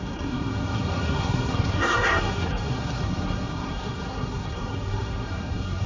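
Street traffic passing close: a green CNG auto-rickshaw's small engine running as it drives by, over a steady engine rumble. A vehicle horn gives one short blast about two seconds in, after a brief higher beep right at the start.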